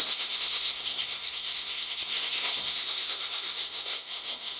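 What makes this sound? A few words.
tape rubbing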